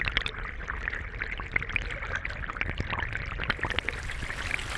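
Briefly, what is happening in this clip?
Small rocky stream trickling and splashing. It is first heard through microphones just above the water as a full, bright hiss.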